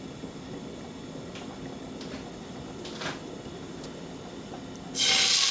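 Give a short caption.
Raw pork chop frying in hot oil in a frying pan.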